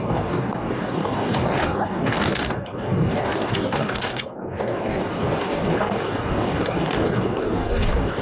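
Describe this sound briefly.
Plastic accordion sewer hose support (a Sidewinder) being stretched out and handled, its sections clattering and rattling in short irregular bursts. Steady rushing creek water runs underneath.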